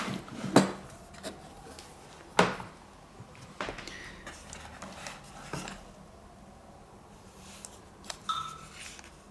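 Clicks and knocks of a hard plastic tool carry case being unlatched, opened and handled, with a cordless drill lifted out of its moulded tray; the loudest knock comes about two and a half seconds in, and two short squeaks come near the end.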